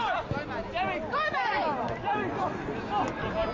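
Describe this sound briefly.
Several raised voices shouting and calling over one another, with a background of crowd chatter.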